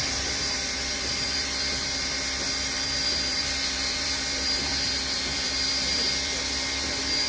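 Steam locomotive 3801 hissing steadily as steam escapes around its cylinders and front end, an even hiss with a steady whine running through it.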